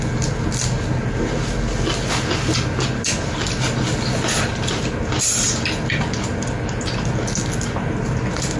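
Eating sounds of a shrimp meal taken by hand: scattered small clicks, crackles and squishes of food being handled and chewed, with a few louder clicks in the middle.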